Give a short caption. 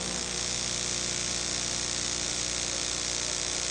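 Steady electrical hum with a layer of hiss at an even level: the background noise of an old off-air videotape recording.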